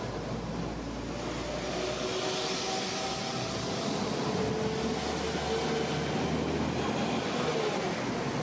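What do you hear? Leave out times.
A railtour train hauled by LMS Black 5 steam locomotive 44871 and Class 47 diesel 47848 passing at speed. A steady, loud engine note comes first.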